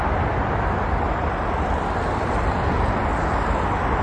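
Steady hum of city road traffic: many cars on a multi-lane road blending into one continuous rush, with no single vehicle standing out.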